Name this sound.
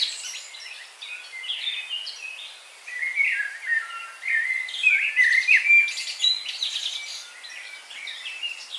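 bird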